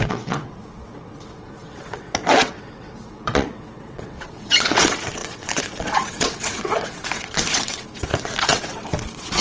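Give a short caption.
Gloved hands handling a cardboard trading-card box and plastic card cases: a few separate scrapes and taps.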